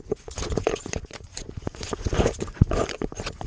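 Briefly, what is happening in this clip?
A dog moving through dry grass, heard from a GoPro on its chest: rapid, irregular knocks from its footfalls and the jostled camera, with dry grass rustling against it.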